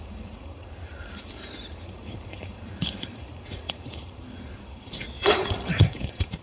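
Heavy machete blade striking wood twice, two sharp knocks about half a second apart, amid lighter ticks and crackles of wood.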